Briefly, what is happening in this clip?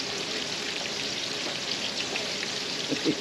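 Battered pork chops shallow-frying in hot canola oil: a steady sizzle with fine crackling.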